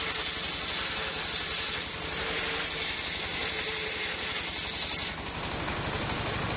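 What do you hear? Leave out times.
Circular saw blade driven by a single-cylinder diesel engine, running steadily while a log is ripped lengthwise.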